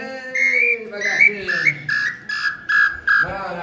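Nambu (tinamou) hunting call whistle being blown: a run of short whistled notes stepping slightly down in pitch, about three a second, with a man's voice under the first part.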